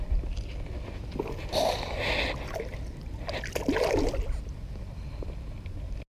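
Water splashing and sloshing twice, about two seconds apart, over a low steady rumble. The sound cuts off suddenly near the end.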